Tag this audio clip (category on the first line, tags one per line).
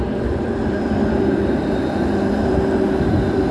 Sound effects > Vehicles
embedded-track
moderate-speed
passing-by
Tampere
tram